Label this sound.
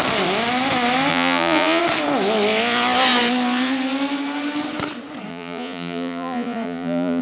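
race car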